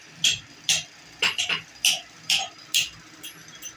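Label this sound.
ticking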